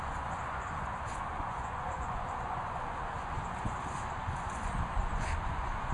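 A golden retriever rolling and wriggling on her back in grass, her body scuffling and knocking against the ground, over a steady low rumble.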